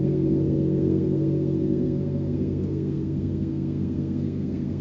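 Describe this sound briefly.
Large hanging gongs played softly, giving a low, sustained hum full of overlapping tones.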